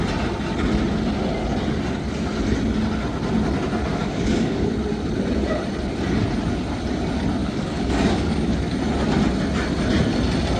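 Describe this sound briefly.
Freight train boxcars rolling past: a steady rumble of steel wheels on the rails, with occasional sharp clicks and clanks.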